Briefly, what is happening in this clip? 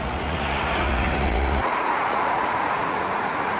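Outdoor ambience.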